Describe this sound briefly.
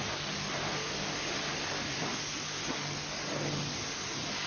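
Pressure washer spraying a water jet onto car bodywork, rinsing off snow foam.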